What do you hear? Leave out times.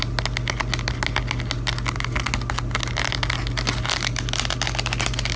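Fingernails tapping and scratching on the clear plastic packaging of a pack of gel pens, with the plastic crinkling: quick, irregular clicks throughout.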